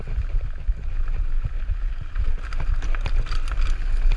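Mountain bike riding down a dirt singletrack: wind rumble on the microphone and tyre noise on the dirt, with frequent sharp clicks and rattles from the bike over bumps, getting busier after about two seconds.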